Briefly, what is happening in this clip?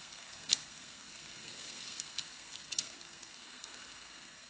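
A few small sharp clicks over a faint steady hiss.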